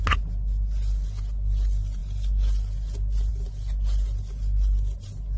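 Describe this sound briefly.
ASMR hand movements.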